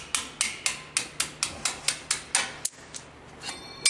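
Hammer pounding a pin out of a Bendix air disc brake caliper on a truck axle: a quick, even run of about a dozen sharp metal-on-metal strikes, roughly four to five a second. A brief ringing metallic clink follows near the end.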